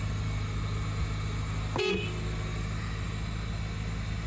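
1999 Toyota Camry's 2.2-liter four-cylinder idling steadily at a raised cold-start idle, just after a cold start. About one and a half seconds in, a single short car-horn toot sounds over it.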